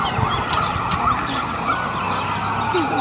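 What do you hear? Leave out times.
Emergency-vehicle siren heard from afar.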